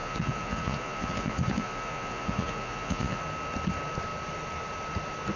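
Typing on a computer keyboard: scattered, irregular key clicks, some in quick runs of several strokes.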